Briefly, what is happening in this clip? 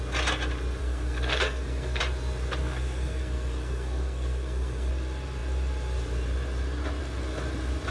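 Crawler excavators digging a ditch, a Komatsu the nearest: diesel engines running steadily.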